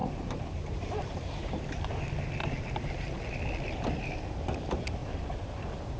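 Wind rumbling on the microphone aboard a small fishing boat, with scattered light clicks and knocks from the rod and reel being handled.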